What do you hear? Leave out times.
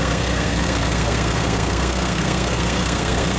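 MTD two-stage snowblower's Tecumseh single-cylinder engine running steadily under load while it clears heavy wet snow and throws it from the chute.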